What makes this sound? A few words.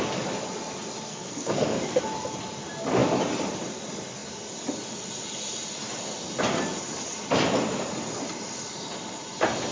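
goods wagons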